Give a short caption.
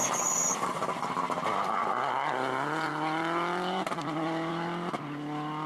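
Turbocharged flat-four of a Subaru Impreza WRC rally car at full throttle. First comes a loud rushing pass with two short high squeals.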